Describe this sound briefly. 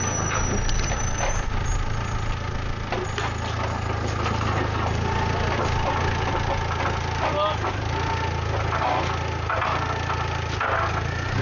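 Komatsu FD20 diesel forklift engine running at a steady idle.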